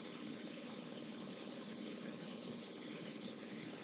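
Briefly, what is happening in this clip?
Insects trilling steadily at two high pitches.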